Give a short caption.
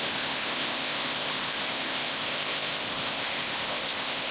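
River water rushing through a narrow rock gorge and over small cascades, a steady, full hiss of moving water.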